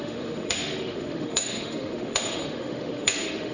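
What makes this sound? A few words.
hammer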